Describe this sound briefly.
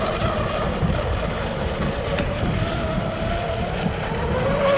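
Pro Boat Blackjack 42 RC catamaran's electric motor whining on 8S power. Its pitch rises and falls in three long sweeps as it speeds up and backs off, over a steady low rushing noise.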